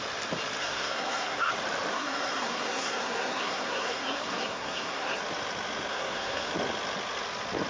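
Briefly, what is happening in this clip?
An engine running steadily.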